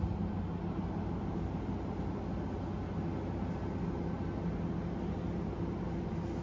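Steady drone of a diesel railcar, the Kiha 32 'Kappa Uyouyo-go', heard from inside the carriage: an even engine hum under a constant running rumble.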